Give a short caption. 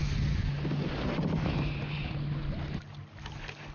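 Steady low hum of a boat motor under wind buffeting the microphone and rustling of gear being handled.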